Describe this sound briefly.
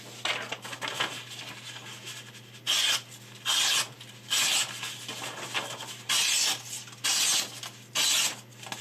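Short rasping strokes of a steel paring knife blade rubbing against something.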